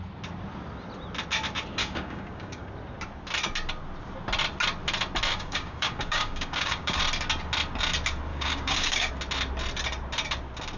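Aluminium ladder being handled against a house wall: a run of metallic clicks, clanks and rattles starting about a second in and going on most of the way through.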